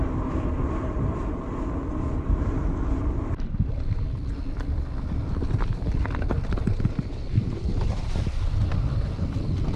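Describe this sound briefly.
Mountain bike riding fast, with wind rumbling over the action camera's microphone.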